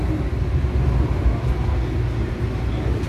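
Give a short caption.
Baltimore light-rail car running along street track, heard from inside the passenger cabin: a steady low rumble from the wheels and motors.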